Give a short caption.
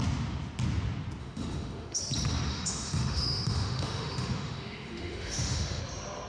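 Basketball bouncing on an indoor wooden court in repeated irregular thumps.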